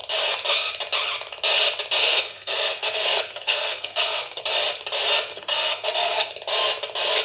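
Homemade spirit box's hacked FM radio sweeping the band, giving choppy bursts of static a few times a second as it steps from frequency to frequency, with the squelch off so the hiss between stations comes through.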